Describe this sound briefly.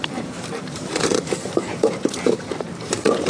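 Chinese crested puppies chewing and smacking on watermelon pieces from a hand, with irregular sharp wet clicks.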